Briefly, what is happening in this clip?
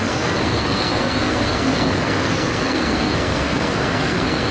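Forest ambience: insects buzzing steadily at a high pitch, swelling and fading in patches, with a few short bird chirps over a steady hiss.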